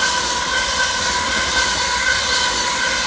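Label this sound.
electric train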